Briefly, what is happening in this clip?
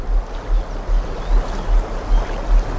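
Meditation background track of running stream water over a deep, evenly pulsing low hum, fading in steadily.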